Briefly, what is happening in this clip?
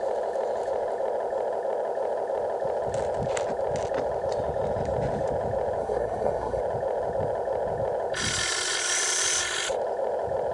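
Huina radio-controlled wheel excavator's electric motors and gears running as it works its arm and bucket.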